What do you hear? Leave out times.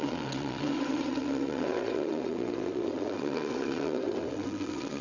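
Cordless car polisher running steadily on its low 3300 rpm setting, its waxing pad spreading wax over car paint.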